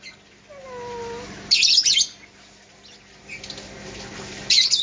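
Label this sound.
lovebird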